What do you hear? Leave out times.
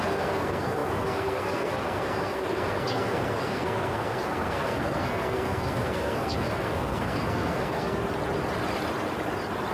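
Steady rushing water noise.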